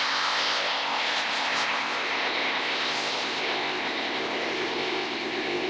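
Qantas Boeing 787-9 Dreamliner on final approach with gear down, its twin GEnx turbofans making a loud, steady rushing jet noise that swells slightly midway as the airliner passes low and close overhead.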